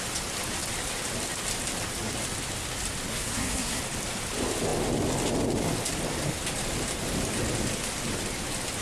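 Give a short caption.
Steady rain falling.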